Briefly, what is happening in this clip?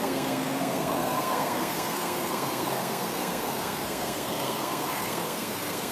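Log flume ride running through a dark tunnel: a steady rushing noise of water and ride machinery.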